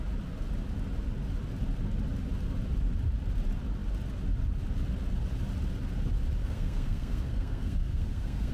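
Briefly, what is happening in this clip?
Steady low rumble inside a car's cabin while driving on a wet highway: tyre and road noise with the engine.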